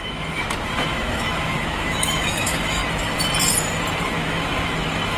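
City ambience recording of a vehicle running steadily, starting abruptly. A faint wavering high whine runs over the noise, and a few light clicks come about two and a half to three and a half seconds in.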